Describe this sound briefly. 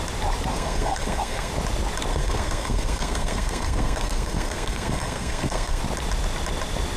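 Footsteps crunching through dry corn stalks and leaves: an irregular, unbroken run of crackles and scuffs.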